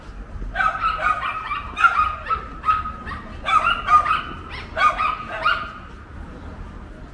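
Angry dogs barking in quick, high-pitched clusters of several barks at a time, dying away near the end.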